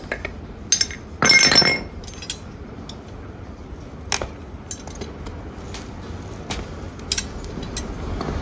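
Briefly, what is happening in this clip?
Sharp metallic clinks of a farrier's pincers working against a horseshoe and its nails on a hoof. There are a few separate clicks.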